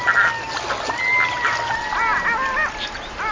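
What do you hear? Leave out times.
Red-throated loon calling.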